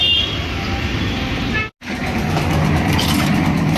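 Street traffic noise with one brief, high-pitched vehicle horn toot near the start, the loudest moment. About two seconds in, the sound cuts out for an instant, and a steadier low hum with a few light clinks follows.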